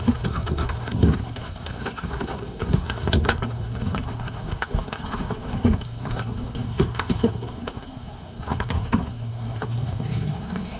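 Rag wiping out the inside of a dirt bike's plastic air box after a spray of air box cleaner, with light irregular scuffs and small taps.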